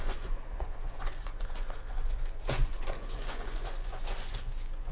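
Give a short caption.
Plastic shrink wrap being torn and crumpled off a sealed trading-card hobby box by gloved hands: irregular crackling and rustling with a few sharper snaps.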